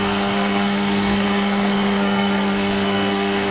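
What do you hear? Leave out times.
Mosquito ultralight helicopter's engine and rotor running steadily in a hover: a loud, even drone that holds one pitch throughout.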